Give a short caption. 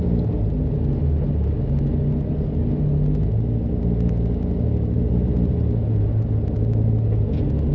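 Straight-piped Cummins diesel of a Kenworth C500 winch truck running at low speed, a steady deep exhaust rumble.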